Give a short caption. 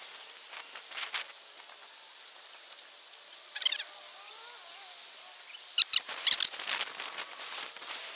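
Steady high-pitched insect chorus from tall summer grass, with a scattering of sharp clicks and crunches.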